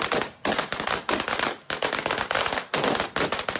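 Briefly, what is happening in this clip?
Strings of firecrackers going off in a rapid, unbroken rattle of sharp bangs, with a few momentary breaks in the chain.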